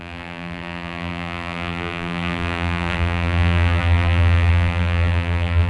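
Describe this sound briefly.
Land Rover Discovery's engine running steadily as it wades through a deep ford, with water rushing and churning around the vehicle.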